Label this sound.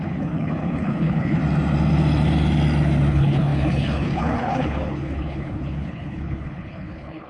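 fire truck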